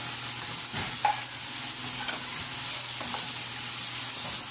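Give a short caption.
Raw minced meat, just added to hot oil in a metal kadhai, sizzling steadily as it fries. Scattered light clicks and scrapes come through as it is stirred with a spatula.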